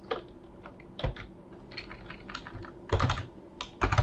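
Computer keyboard keystrokes, faint and irregular, with a quick run of several keys about three seconds in.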